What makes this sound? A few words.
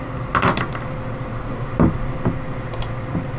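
computer keyboard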